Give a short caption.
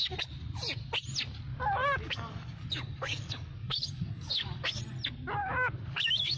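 Baby long-tailed macaque crying: many short, high-pitched squealing calls that rise and fall in pitch, coming in quick runs, with sharp clicks between them.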